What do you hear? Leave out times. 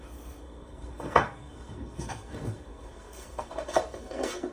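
Kitchen handling sounds: a cabinet door and containers being knocked and set down.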